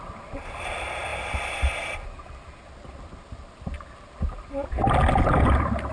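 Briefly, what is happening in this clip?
A scuba diver's regulator heard underwater through a breathing cycle.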